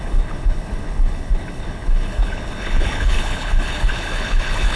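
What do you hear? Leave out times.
Small waves washing and splashing over a shallow reef flat, with a low rumble of wind on the microphone.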